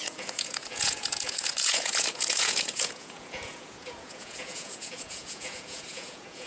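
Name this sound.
card pack wrapper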